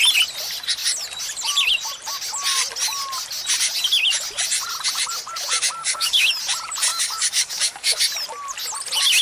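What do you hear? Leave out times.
Sooty-headed bulbuls calling: short bubbly phrases repeating again and again over a dense chatter of high chirps.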